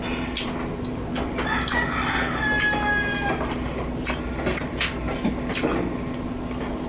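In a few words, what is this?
rooster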